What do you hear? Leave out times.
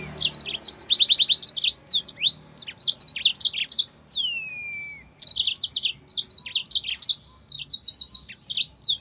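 Yellow-fronted canary singing in long, lively bouts of rapid high trilled notes mixed with downslurred whistles.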